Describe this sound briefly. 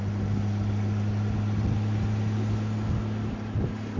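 Six-cylinder 2-litre Triumph Vitesse engine of a Marlin Roadster kit car, heard from the open cockpit, pulling on the move.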